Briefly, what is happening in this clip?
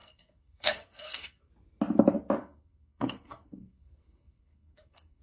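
Metal-on-cast-iron scraping and clicking as the old wet-cylinder-sleeve O-ring is worked out from inside the block of a McCormick-Deering Type M engine. Scattered light clicks, with a few louder clusters of scraping and knocks.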